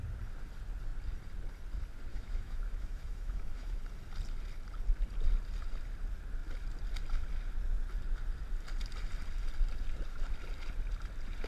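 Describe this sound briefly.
Splashing water as a hooked striped bass thrashes at the surface in shallow surf, over a steady low rumble of wind on the microphone, with a few brief knocks.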